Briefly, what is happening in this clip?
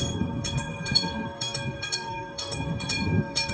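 Mechanical warning bell of an AŽD 71 level-crossing signal ringing with rapid, even strikes, its ring held as a steady tone. The bell means the crossing is closed for an approaching train. Gusts of wind buffet the microphone now and then.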